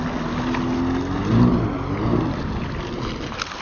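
Personal watercraft (jet ski) engine running at low speed close by, rising briefly in pitch and loudness about one and a half seconds in, then settling lower and fading a little toward the end.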